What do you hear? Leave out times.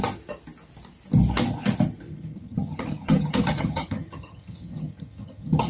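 Hand wire whisk stirring thick cake batter in a glass bowl, its wires clicking and scraping against the glass in quick, irregular strokes as flour is mixed in.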